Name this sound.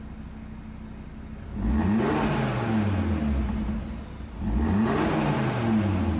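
car engine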